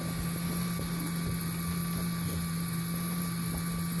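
Small Lego electric motor running steadily, giving a constant low hum, with a few faint ticks from the moving mechanism.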